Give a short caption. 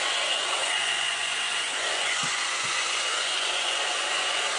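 Amika hot-air blow dryer brush running on its high heat setting while being drawn through hair, a steady rush of air with a high whine from its fan motor.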